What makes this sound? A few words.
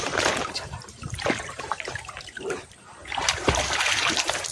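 water splashing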